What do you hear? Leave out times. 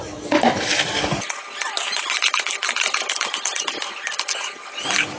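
Plastic knocking and clicking as batter is poured from a plastic mixing bowl into a plastic measuring jug.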